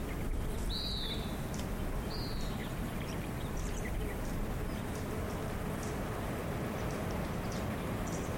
Soundscapes > Nature
AMBGras Distant Wind, Birds, Insects ShaneVincent PCT25 20250731
Light wind, birds, insects, and general forest/grassland ambience This recording, along with the others in this pack, were taken during a 50-day backpacking trip along a 1000 mile section of the Pacific Crest Trail during the summer of 2025. Microphone: AKG 214 Microphone Configuration: Stereo AB Recording Device: Zoom F3 Field Recorder
forest, wind, field-recording, birds, insects